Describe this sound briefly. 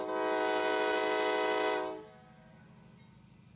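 Air horn of a moving CSX GE AC4400CW diesel locomotive, heard from inside the cab.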